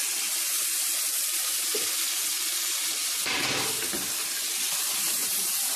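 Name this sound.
frying food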